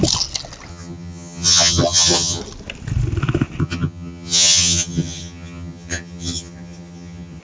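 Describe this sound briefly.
Handling noise as a chain pickerel is landed and unhooked.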